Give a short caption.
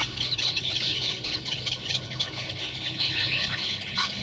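Egret nestlings begging continuously while being fed: a steady, harsh, high chattering, with a few sharp clicks scattered through.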